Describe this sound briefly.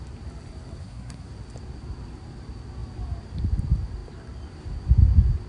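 Scissors cutting a paper napkin and the napkin being handled on a tabletop: faint snips and paper rustling.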